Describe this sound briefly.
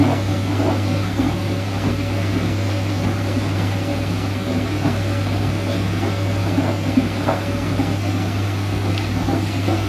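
Siemens front-loading washing machine running a wool cycle.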